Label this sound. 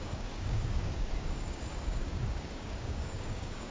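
wind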